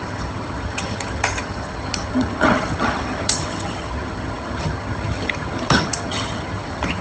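Soft clay being kneaded by hand into sticky slime: scattered small sharp clicks and sticky pops. The loudest come about one and a half, three and a half and six seconds in, with a short run of crackling around three seconds.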